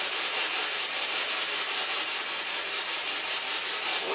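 Spirit box static: a steady rushing hiss of radio noise as the device sweeps through stations.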